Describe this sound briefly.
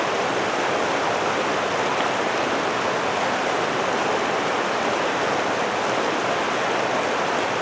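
A steady rushing noise that holds at one level, with no bell strokes, tones or passing train in it.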